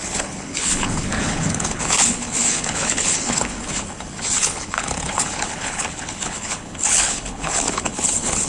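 Pages of a paper notebook being leafed through by hand: a run of faint paper rustles and flicks, with a few louder page turns every two to three seconds.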